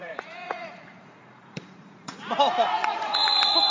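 A few sharp knocks of a football being kicked, then a loud, drawn-out shout from a player, with a shrill high whistle over the last second.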